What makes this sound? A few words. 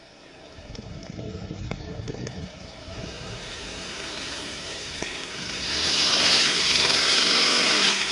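motor scooter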